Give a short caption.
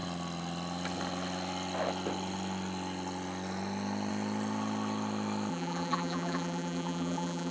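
Portable fire pump engine running at high revs under load, pumping water through the attack hoses.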